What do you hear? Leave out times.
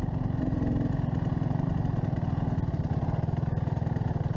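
Motorcycle engine running steadily while riding along, with only small changes in level.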